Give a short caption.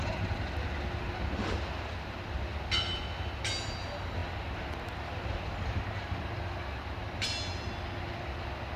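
Class 060-DA diesel-electric locomotive's Sulzer 12LDA28 engine running with a steady low rumble as it pulls away.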